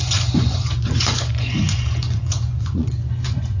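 Foil Pokémon booster pack wrapper crinkling and rustling as it is handled, with scattered light clicks and taps, over a steady low hum.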